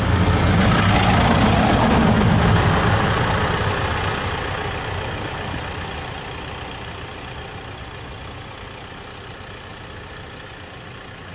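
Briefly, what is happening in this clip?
A motor vehicle drives past close by.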